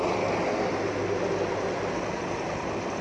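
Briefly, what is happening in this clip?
Road traffic passing close by, vehicles going by one after another so that the noise swells and fades several times over a steady background of engine hum.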